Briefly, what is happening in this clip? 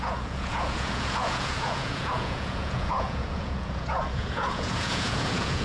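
Small Pacific Ocean waves breaking and washing up the sand in repeated surges, with wind rumbling on the microphone.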